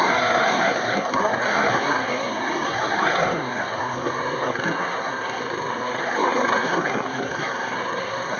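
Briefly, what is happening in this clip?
Helicopter flying overhead: a steady, loud drone of rotor and engine that swells and eases a little as it moves.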